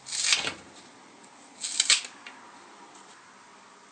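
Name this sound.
scissors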